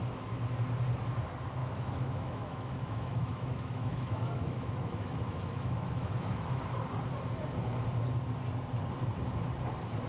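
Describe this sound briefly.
Tram running along the track: a steady low rumble and motor hum.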